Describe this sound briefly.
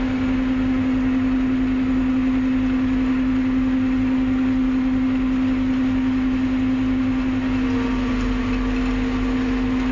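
A tractor engine running steadily under load, driving a forage harvester that is chopping standing maize for silage: a steady machine hum. Heard from inside the tractor cab.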